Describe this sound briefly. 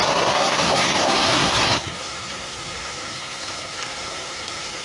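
Hail and rain falling on paving and street.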